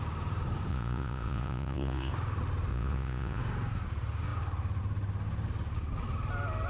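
Motorcycle engine running steadily under way, a continuous pulsing low rumble.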